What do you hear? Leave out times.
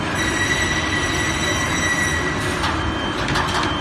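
Factory machinery of an MgO board production line running: a steady mechanical hum and rumble with a high whine that comes and goes a few times, and a few faint clicks.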